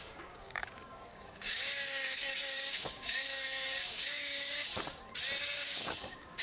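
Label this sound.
jigsaw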